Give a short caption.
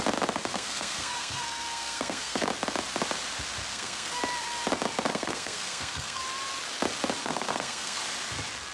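Fireworks display.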